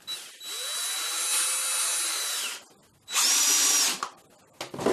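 Cordless combi drill fitted with a screwdriver bit, driving a screw into a block of wood. The motor whine rises as it starts and runs for about two and a half seconds, then a shorter, louder second run follows, with a brief knock near the end.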